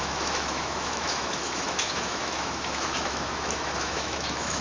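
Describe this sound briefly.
Steady rain falling on a wet surface, with scattered drips.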